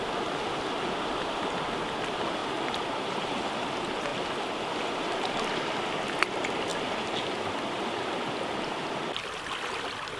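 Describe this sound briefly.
Flowing mountain river water rushing over a shallow, rippled stretch.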